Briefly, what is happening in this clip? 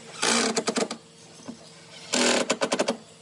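Cordless impact driver driving screws into a hardwood frame.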